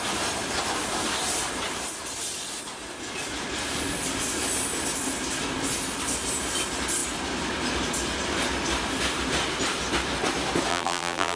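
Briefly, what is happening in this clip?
Loaded freight train's hopper wagons rolling past, wheels clicking steadily over the rails.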